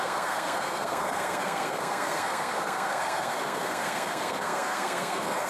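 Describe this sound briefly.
Passenger train hauled by a ChS4 electric locomotive passing close by at speed, with a steady rumble and clatter of wheels on the rails.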